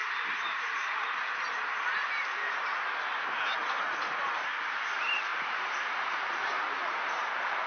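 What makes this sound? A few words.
outdoor ambience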